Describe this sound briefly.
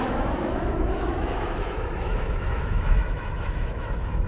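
Model jet turbine of a CARF Models Mephisto RC sport jet running in flight.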